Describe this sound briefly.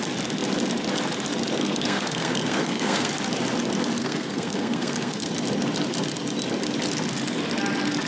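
Horizontal flow-wrap packing machine running: a steady mechanical clatter from its drive, conveyor and sealing and cutting jaws, with a few sharp clicks.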